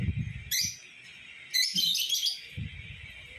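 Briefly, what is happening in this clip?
Small birds chirping in several short, sharp bursts.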